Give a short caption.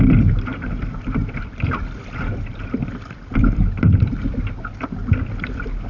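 Small waves slapping and splashing against the bow of a moving sea kayak, heard from a camera on its deck: a constant wash of water with irregular louder slaps.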